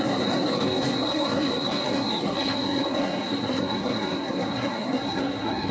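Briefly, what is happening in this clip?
A modern electric streetcar rolling past on street-running rails, with a steady high-pitched whine and a few faint clicks over the noise of the car going by.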